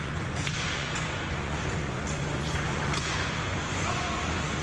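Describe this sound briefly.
Ice hockey game sounds in an indoor rink: skates on the ice and occasional knocks of sticks and puck, with brief distant shouts from players over a steady low hum.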